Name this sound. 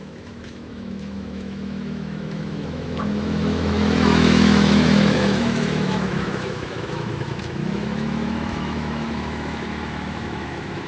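motorcycle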